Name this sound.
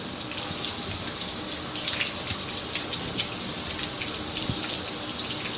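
water spray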